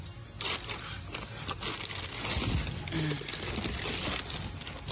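Plastic bag crinkling and rustling as a gloved hand moves a turbocharger about inside it, with scattered small clicks. It starts about half a second in.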